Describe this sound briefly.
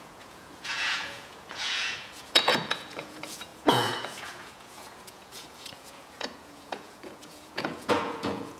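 Irregular metallic clinks and knocks of tools and parts being handled as an engine-mount bracket is fitted in a car's engine bay.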